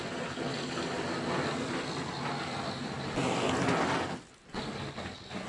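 Ground firework spraying sparks with a steady hiss that swells about three and a half seconds in, with wind on the microphone.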